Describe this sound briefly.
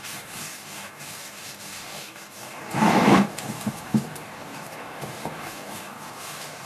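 A cloth rag in a gloved hand wiping sanding sealer over carved wooden panels: soft, repeated rubbing on the wood.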